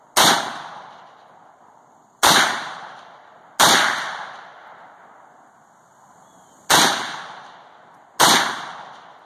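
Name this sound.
rifle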